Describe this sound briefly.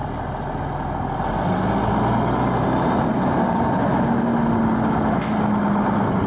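Cummins N14 inline-six diesel in a Freightliner FLD 120 tractor under load as the truck is driven.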